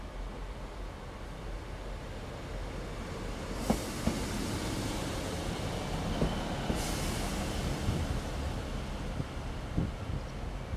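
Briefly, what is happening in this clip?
British Rail Class 153 diesel multiple unit running into a station platform.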